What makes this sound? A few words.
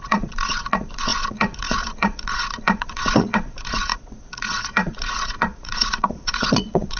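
ratchet wrench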